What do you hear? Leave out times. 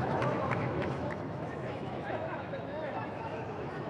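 Racetrack ambience: faint crowd chatter over steady background noise, easing a little in level.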